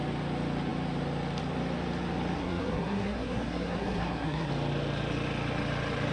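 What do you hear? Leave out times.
Petrol cylinder lawn mower running steadily with its scarifying/lawn-rake cassette fitted, raking up leaves.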